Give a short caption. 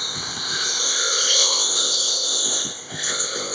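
Remote-control drift car's motor whining.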